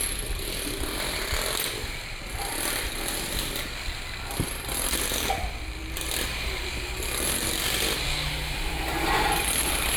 Shífēn St, Pingxi District, New Taipei City - Through the town's streets